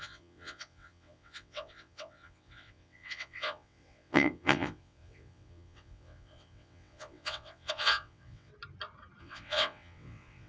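Light metallic clicks and clinks of a socket wrench working a spark plug loose on a Renault 1.4 engine. A few sharper metal clinks come near the middle, and a low steady hum comes in near the end.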